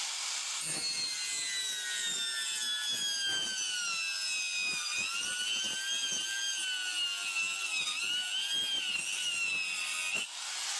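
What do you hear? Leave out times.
860-watt angle grinder with a toothed wood-cutting saw blade switched on and cutting through wood. Its high whine falls in pitch and wavers as the blade loads up in the cut.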